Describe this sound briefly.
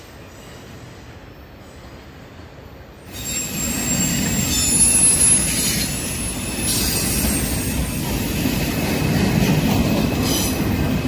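Freight train of empty gondola cars rolling past close by: a steady heavy rumble of steel wheels on rail.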